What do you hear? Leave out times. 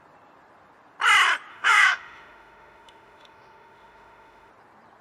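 Hooded crow cawing.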